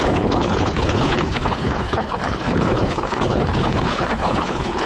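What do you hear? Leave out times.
Mountain bike descending a rocky dirt trail: wind rushing over the microphone, with constant rattling and knocking as the bike runs over rocks and roots.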